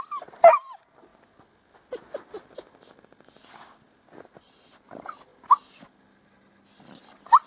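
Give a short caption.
Hunting dog barking repeatedly at a den where quarry has gone to ground.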